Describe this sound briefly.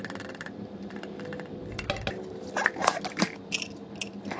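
Engine oil draining through a plastic funnel into a Yamaha YZ250F's oil filler. A handful of sharp knocks and clicks follow as the funnel is handled and pulled out of the filler neck.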